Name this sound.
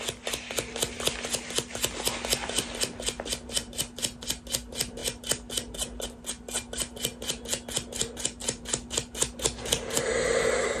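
cleaning brush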